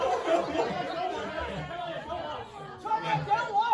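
Several people talking over one another, with a clearer single voice coming through near the end.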